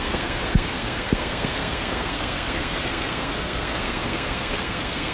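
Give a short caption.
Steady hiss of the old soundtrack's background noise.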